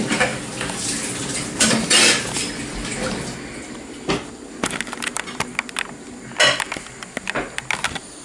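Kitchen utensils clinking and scraping against cookware, a scraping stretch at first, then quick runs of sharp clinks in the second half.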